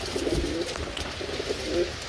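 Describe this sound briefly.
Domestic pigeons cooing: several soft, low, warbling coos, one after another, with a couple of faint clicks.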